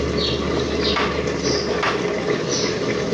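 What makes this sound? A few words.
cooking pot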